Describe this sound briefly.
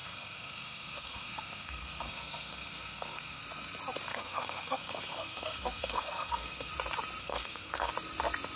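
Chickens clucking faintly.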